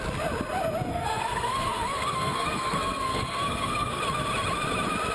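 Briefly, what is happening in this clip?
Traxxas Summit RC truck's electric motor and geared drivetrain whining as it drives over sand, with a rumbling noise beneath.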